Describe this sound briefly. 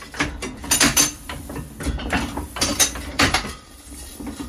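Chandler & Price platen press cycling through an impression as its flywheel is turned by hand: gears and linkages rattling.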